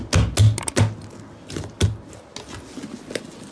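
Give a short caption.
Slime being poked, squeezed and stretched by hand in a plastic tub: sticky crackling and squelching, broken by a few sharp pops.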